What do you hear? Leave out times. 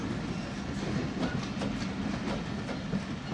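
PT INKA-built broad-gauge passenger coaches rolling past, their wheels clattering steadily over the rail joints with a continuous rumble underneath.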